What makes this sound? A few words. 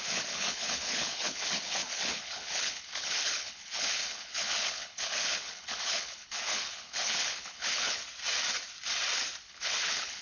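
scraping tool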